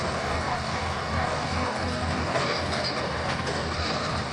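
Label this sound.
bulldozer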